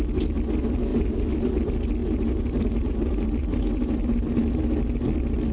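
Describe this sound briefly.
A steady, loud low rumble with a droning hum on top, unbroken throughout: the kind of unexplained sky rumble presented as a 'strange earth sound'.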